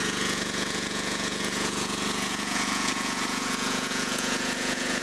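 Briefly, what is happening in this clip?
Small engine-driven water pump running steadily at a constant speed, with water gushing from its outlet pipe and washing down a wooden sluice box.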